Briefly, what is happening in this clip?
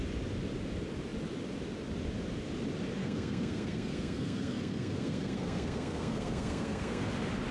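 Ocean surf breaking and washing onto a sandy beach.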